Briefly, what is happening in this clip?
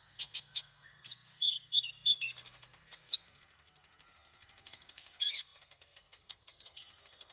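Male van Hasselt's sunbird (kolibri ninja) singing: a quick run of sharp, high chirps.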